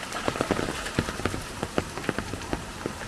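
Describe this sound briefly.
Rain falling on shallow muddy runoff water: many separate drop impacts, irregularly spaced, over a steady hiss.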